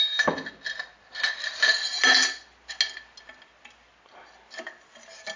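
Motorcycle front fork tube and its internal parts clinking and knocking against metal as the tube is handled on a steel workbench, with a thin metallic ring after the knocks. The loudest knock comes about two seconds in; a few lighter clinks follow near the end.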